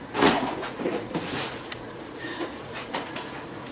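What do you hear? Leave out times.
Household objects being picked up and set down at a wooden dresser: a few knocks and clicks with rustling between.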